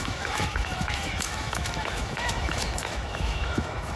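Running footfalls of several runners on a dirt trail, short irregular thuds a few times a second, with faint voices in the distance.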